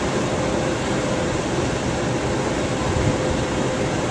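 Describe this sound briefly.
Electric fan running steadily: a constant airy rush with a faint steady hum.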